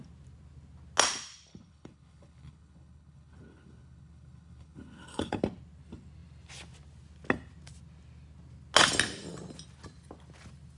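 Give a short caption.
Sledgehammer blows on the rusted cast-iron turbine housing of an HX35 turbocharger, knocking it off the bearing housing that rust has locked it to.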